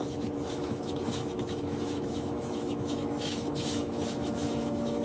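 Yeast dough being kneaded by hand on a floured wooden board: faint, repeated soft rubbing swishes as the hands push and fold the dough.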